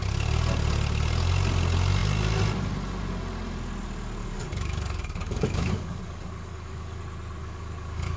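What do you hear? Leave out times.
Swaraj 744 FE tractor's three-cylinder diesel engine revving hard under load as it strains to pull a loaded trolley out of mud.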